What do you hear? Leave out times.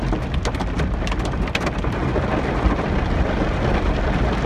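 Hail and heavy rain pelting a car's roof and windshield, heard from inside the cabin: dense sharp ticks of hailstones over a steady rush of rain and a low rumble from the car.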